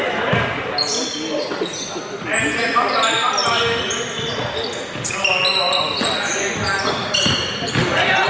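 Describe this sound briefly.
A basketball dribbled and bouncing on a hardwood gym floor, with players' voices and calls echoing around a large gym.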